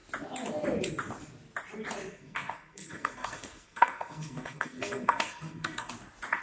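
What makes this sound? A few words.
table tennis ball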